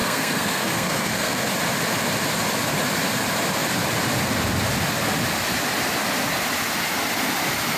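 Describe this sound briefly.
Tiered waterfall cascading over rocks: a steady, full rush of white water.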